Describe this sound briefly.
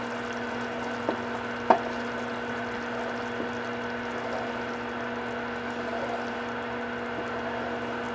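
A pot of chili simmering and being stirred with a wooden spoon, which knocks against the pot a few times.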